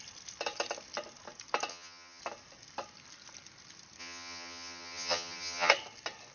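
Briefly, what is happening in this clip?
Egg-and-flour coated pork chop deep-frying in hot peanut oil, the oil sizzling with frequent sharp crackles and pops.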